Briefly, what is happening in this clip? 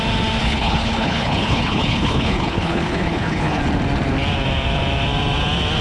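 IAME X30 125cc two-stroke kart engine racing on track.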